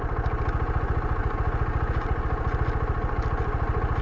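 Motorcycle engine running steadily with an even, rapid low pulse.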